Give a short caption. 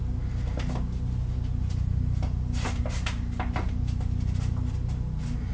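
Light, scattered clicks and rustles of small objects being handled and moved about on a table, over a steady low hum.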